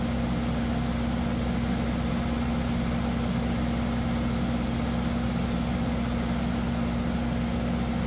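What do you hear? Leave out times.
Ship's machinery running: a loud, steady drone with a strong low hum at one pitch.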